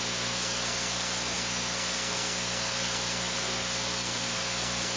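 Steady hiss from the church's sound and recording system, with a low electrical hum under it and no other sound.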